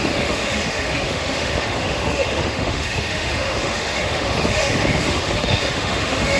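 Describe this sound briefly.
Intermodal freight train rolling past, its steel wheels clacking over rail joints and squealing on the rails, with wind buffeting the phone's microphone.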